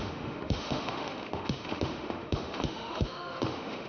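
Fireworks and firecrackers going off all around: sharp bangs at irregular intervals, about three a second, some louder and nearer than others.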